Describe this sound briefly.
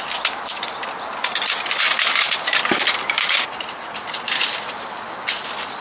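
Folding metal camp hanger rack (Mountain River Indian hanger) being unfolded and set up on a table: a run of clicks, clinks and knocks as its poles are opened and locked.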